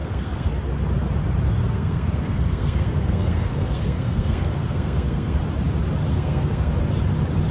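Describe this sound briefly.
Woodland ambience: a steady low rumble under faint, scattered bird chirps.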